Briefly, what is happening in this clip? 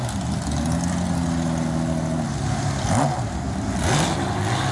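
Vintage race car engines running at low speed with throttle blips that send the pitch up and down.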